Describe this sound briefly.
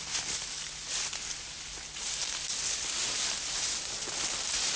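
Leaves, twigs and vines rustling and snapping in thick undergrowth as someone pushes through the brush and tugs ivy vines from the trees.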